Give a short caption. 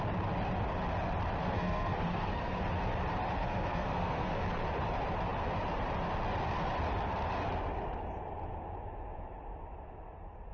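Electric freight train of covered wagons passing close by at speed.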